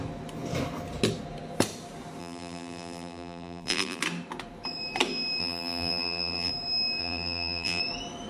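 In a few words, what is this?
touchscreen beep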